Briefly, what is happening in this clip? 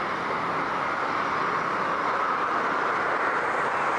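Airliner jet engines at high power.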